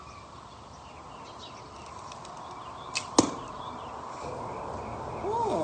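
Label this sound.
bow and arrow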